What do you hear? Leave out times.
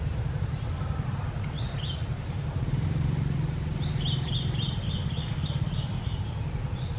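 Forest ambience: an insect trills steadily in fast, even pulses at a high pitch, with scattered short bird chirps and a steady low background rumble.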